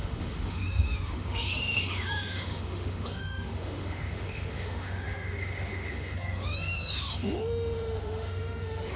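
Kitten and cats meowing repeatedly: short, high-pitched, arching kitten cries, the loudest about six and a half seconds in, followed by one longer, lower, steady meow.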